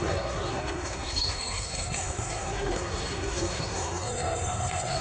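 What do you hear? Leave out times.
Small woodland birds chirping and calling over a low steady rumble.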